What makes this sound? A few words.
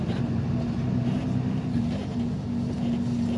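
bus engine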